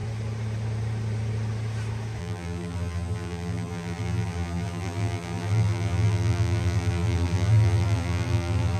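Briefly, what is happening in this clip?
Small boat's motor running under way.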